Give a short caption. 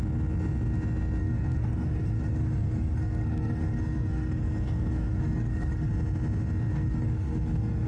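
Jet airliner cabin noise during the climb after takeoff: the turbofan engines and airflow make a steady, loud drone with a deep rumble and constant humming tones.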